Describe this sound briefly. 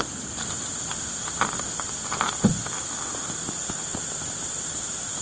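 A steady high-pitched hiss with a continuous insect-like whine.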